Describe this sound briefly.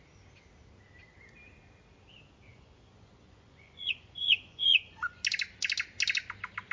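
Small birds chirping and whistling in repeated bouts of quick calls and fast trills.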